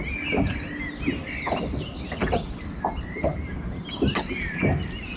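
Small birds chirping and twittering faintly, with a short rapid trill about two and a half seconds in. A few light knocks are scattered through.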